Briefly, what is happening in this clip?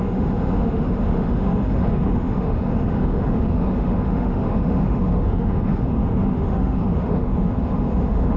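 Wind rushing over an action camera's microphone on a road bike riding at about 30 mph, a steady, heavy roar.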